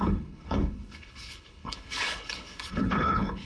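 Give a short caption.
A string of irregular metal clanks and knocks, several ringing briefly, from tools and brake parts being handled, mostly in the first two-thirds.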